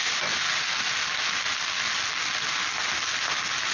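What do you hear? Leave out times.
Veggie fried rice sizzling steadily in a nonstick skillet as it is stir-fried, just after soy sauce has gone in. A slotted spatula scrapes and taps the pan at irregular moments.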